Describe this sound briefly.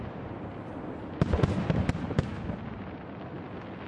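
Aerial firework shells bursting in a professional display.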